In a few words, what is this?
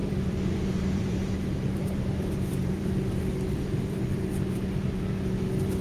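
rumble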